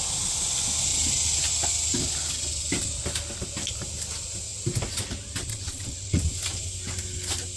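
Steady hiss and low hum, with scattered soft knocks and clicks of a handheld camera being carried and footsteps; the hum fades near the end.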